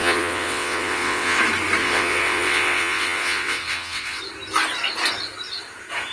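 Steady hiss, with a few sharp clinks and knocks near the middle and toward the end as steel kitchen vessels are handled at the stove.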